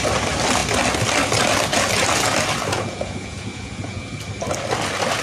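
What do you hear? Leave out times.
Wire balloon whisk beating milk into a thin egg, sugar and oil batter in a plastic bowl.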